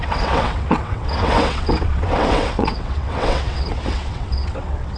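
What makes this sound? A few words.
branches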